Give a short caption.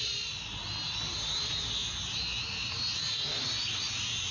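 Small electric motors and propellers of an SKRC Q16 toy quadcopter whining, the pitch wavering up and down as the throttle changes.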